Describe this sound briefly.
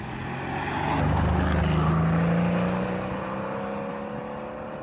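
Car engines passing by on a road.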